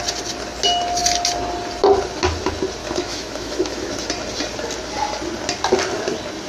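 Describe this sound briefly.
Metal kitchen utensils clinking and knocking against a metal pot of flour.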